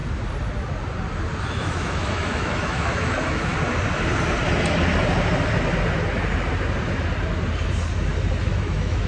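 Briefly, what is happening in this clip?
Road traffic passing.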